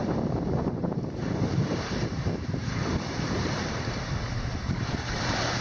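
Strong storm wind buffeting the microphone, over choppy wind-driven lake waves splashing against a grassy bank and dock pilings. The wind eases briefly near the end.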